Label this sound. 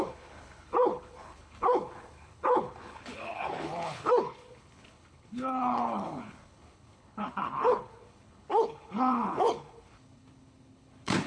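dog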